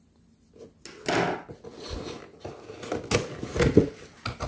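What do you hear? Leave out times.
Cardboard box being handled and opened by hand.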